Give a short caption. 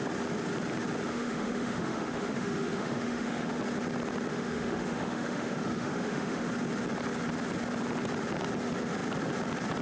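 Cessna 150 in cruise, heard from inside the cabin: its four-cylinder Continental O-200 engine and propeller drone steadily and loudly.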